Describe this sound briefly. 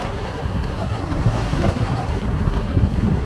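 Wind buffeting the microphone in an uneven low rumble, over river water moving around a raft, with a few faint knocks.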